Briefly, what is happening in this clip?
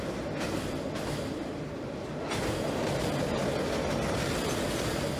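Norfolk Southern freight cars rolling across a steel girder railroad trestle overhead, making a steady, heavy rumble and rattle of wheels on rail and bridge steel, with occasional knocks.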